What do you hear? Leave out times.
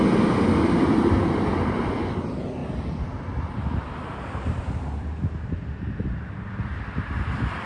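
A school bus accelerating past and driving away.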